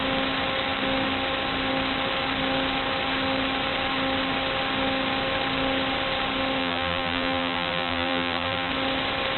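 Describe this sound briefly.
Steady static hiss with a constant electrical hum of several fixed tones, the lowest one pulsing evenly, unchanged while the plane banks and turns: noise on the analog FPV video link's audio channel rather than the motor.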